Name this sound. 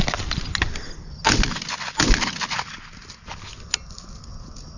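shotgun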